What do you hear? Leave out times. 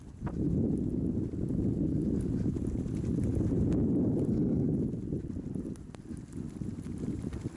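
Bicycle riding through fresh, unpacked snow: tyres crunching and rumbling over the snow, with wind rumble on the microphone.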